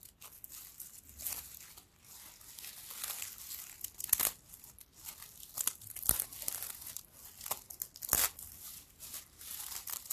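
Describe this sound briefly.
Dry straw crackling and rustling in the fingers as stalks are bent, pulled apart and split lengthwise, in many small irregular snaps.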